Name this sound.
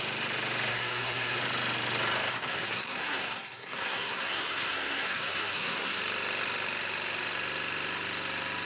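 jigsaw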